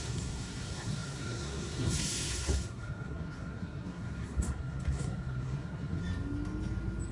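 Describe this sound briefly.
Inside a Solaris Urbino 15 city bus.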